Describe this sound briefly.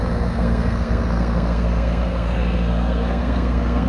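Caterpillar 312 hydraulic excavator's diesel engine running steadily as the machine digs soil and swings its bucket to load a dump truck.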